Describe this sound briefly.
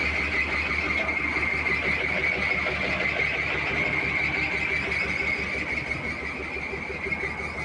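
Heavy-equipment diesel engine idling steadily with an even low throb, under a loud, high steady whine that swells and fades.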